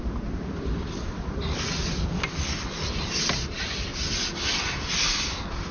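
Carbon fishing pole being drawn back hand over hand, rubbing and sliding in a series of hissy swishes with a couple of sharp clicks.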